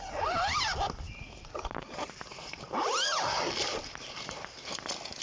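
An animal calling twice, each call under a second long and rising then falling in pitch, with a sharp click between the calls.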